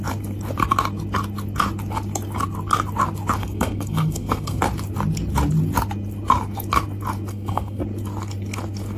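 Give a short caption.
Close-up crunching and chewing of chunks of eating chalk, with many irregular sharp crunches as the pieces are bitten and ground, over a steady low hum.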